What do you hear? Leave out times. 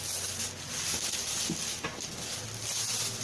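Clear plastic shrink wrap being peeled off a cardboard box and crumpled in the hands, crinkling and rustling in irregular bursts.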